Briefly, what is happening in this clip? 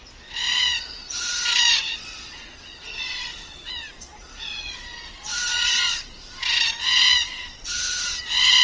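Black cockatoo calling.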